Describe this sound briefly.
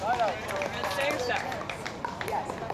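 Paddles striking plastic pickleballs on surrounding courts, sharp pops at irregular intervals, mixed with players' voices talking and calling.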